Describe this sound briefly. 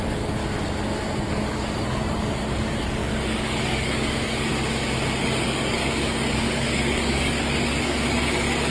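Car driving slowly across a wooden plank bridge: a steady low engine hum under tyre and road noise.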